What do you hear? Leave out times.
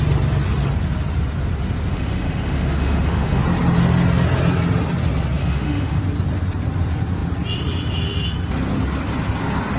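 Steady low rumble of street traffic and background bustle.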